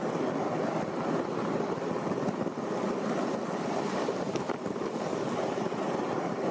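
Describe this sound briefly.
Lionel Polar Express toy train running on its track, heard from up close as it carries the camera.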